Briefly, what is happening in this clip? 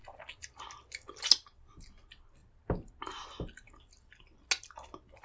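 Wet chewing and lip smacking of fufu and vegetable soup eaten by hand, with many irregular sharp mouth clicks spread throughout.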